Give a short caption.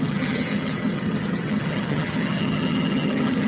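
Steady low hum of a car engine and slow-moving traffic, heard from inside the car's cabin.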